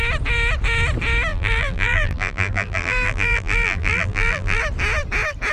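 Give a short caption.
Goose honking.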